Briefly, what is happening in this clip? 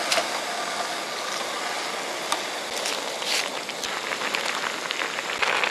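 Water and noodle soup bubbling in a metal mess-tin pan over heat, under a steady hiss.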